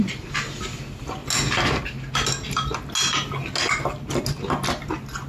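Wooden spoon and chopsticks tapping and clinking against ceramic bowls in scattered short clicks, with soft eating sounds in between.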